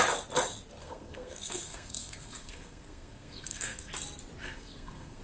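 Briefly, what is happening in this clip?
Scattered clinks, taps and scrapes on ceramic dinner plates as rice and stew are scooped up by hand, coming in clusters of quick sharp sounds.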